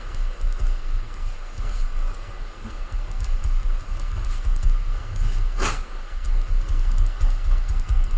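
Pen writing on paper: soft scratching and small ticks of the strokes, with one sharper click partway through, over a steady low hum.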